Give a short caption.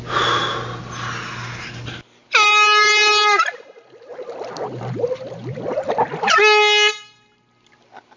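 Handheld canned air horn blown underwater.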